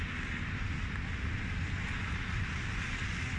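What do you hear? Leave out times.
Winter storm wind blowing steadily, buffeting the microphone with a low rumble under a broad hiss.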